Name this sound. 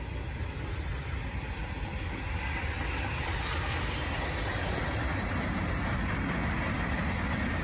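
train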